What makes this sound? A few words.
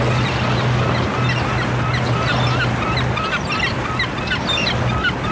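bird flock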